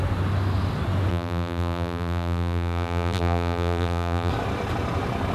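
Dodge Charger SRT Hellcat's supercharged V8 idling steadily through a Vicrez aftermarket exhaust, a deep even note with no revving.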